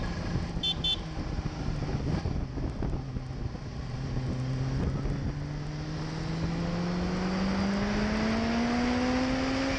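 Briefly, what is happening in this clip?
Kawasaki Ninja H2's supercharged inline-four engine pulling through the gears.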